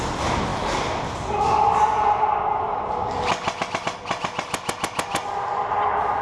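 Airsoft electric rifle (AEG) firing full-auto: a rapid, even clatter of about ten shots a second over a steady motor whine. It fires a long burst from about three seconds in and a short one near the end, after a couple of seconds of rustling movement.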